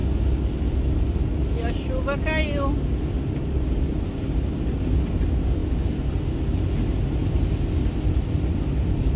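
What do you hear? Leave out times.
Inside a motorhome cab driving on a wet highway: a steady low rumble of engine and tyre noise with a faint hum.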